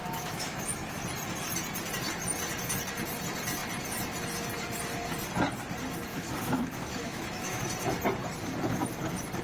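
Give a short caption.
JCB 3DX backhoe loader's diesel engine running under load with a continuous heavy machinery rumble and clatter, with a faint steady whine.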